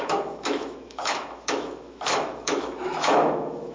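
Volkswagen Beetle door handle and latch being worked over and over: a series of sharp metallic clicks and clacks, about two a second, some with a short ringing tail. The latch is working properly with the handle refitted.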